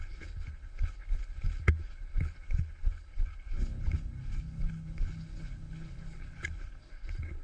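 Footsteps through dry leaf litter and grass, with low rumbling handling noise on the body-worn camera's microphone as the wearer moves. It is broken by a couple of sharp clicks, about one and a half seconds in and near the end.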